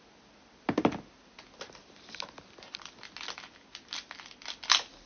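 Close handling noise: a rustle about half a second in, then a run of short clicks and rustles, the loudest just before the end.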